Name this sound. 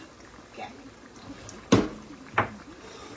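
dishes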